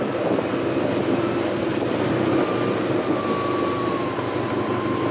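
Snowmobile engine running steadily under way, with a high whine that dips slightly in pitch midway and rises again.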